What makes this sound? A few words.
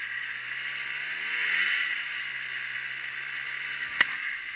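snowmobile engine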